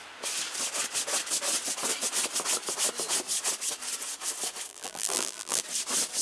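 Stiff-bristled deck brush scrubbing a wet plastic pond liner in fast, even back-and-forth strokes, working sludge off it, over the steady hiss of a hose spray nozzle rinsing the liner.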